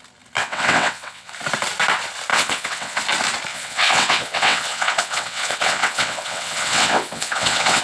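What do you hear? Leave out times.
Plastic parcel wrapping and packing tape crinkling and tearing as a package is unwrapped.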